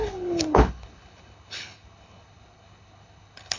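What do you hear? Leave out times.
A cat gives one long, drawn-out meow that rises, holds and slowly sinks, in protest at having its claws clipped.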